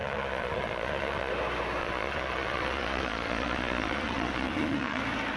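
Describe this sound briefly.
Tractor diesel engine working under load as it pulls a mounted plough through the soil.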